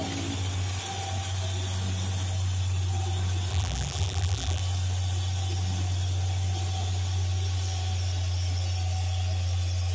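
Hino 500 truck's diesel engine pulling a laden truck uphill: a steady, loud low drone that holds an even pitch, over a haze of road noise.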